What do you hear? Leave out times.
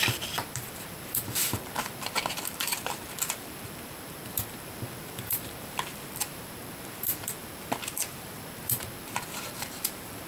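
Small sharp clicks and light rustling of foam adhesive dots (Dimensionals) being peeled off their backing sheet and pressed by fingertips onto the back of a cardstock panel.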